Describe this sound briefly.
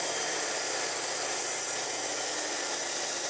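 Power saw, most likely a circular saw, running steadily while cutting lengthwise along the edge of a walnut slab.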